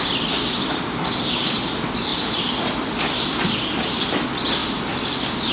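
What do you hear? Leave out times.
Outdoor ambience.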